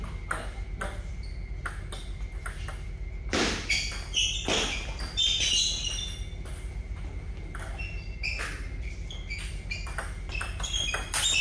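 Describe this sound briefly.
Celluloid-type table tennis balls clicking off paddles and tables.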